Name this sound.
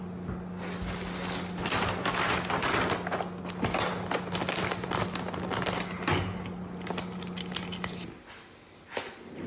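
wrapping paper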